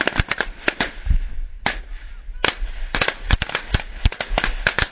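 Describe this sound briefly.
Pistol gunfire: many rapid, irregular shots, some close enough together to overlap.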